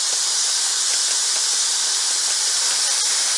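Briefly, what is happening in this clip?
Gauge 1 live-steam model locomotives running, with a steady hiss of steam.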